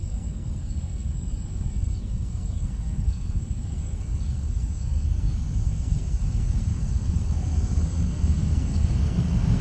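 Outdoor background noise: a steady low rumble that grows a little louder near the end, with a thin, steady high-pitched tone above it.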